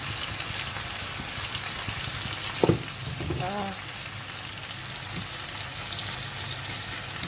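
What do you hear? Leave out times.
Sliced tomatoes and onions frying in oil in a frying pan: a steady sizzle with fine crackling.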